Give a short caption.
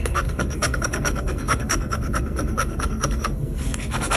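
Metal bottle opener scraping the latex coating off a paper scratch-off lottery ticket in quick, rapid strokes. The strokes come in runs broken by brief pauses.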